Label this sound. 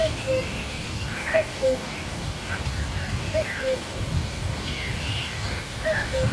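bird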